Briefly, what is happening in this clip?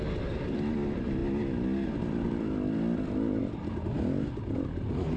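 Dirt bike engine running under constantly changing throttle, its pitch rising and falling as the rider accelerates and backs off on the trail.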